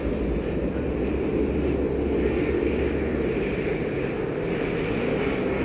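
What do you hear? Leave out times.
Steady low rumble of wind and rolling road noise picked up by an action camera's microphone while it moves along a paved path.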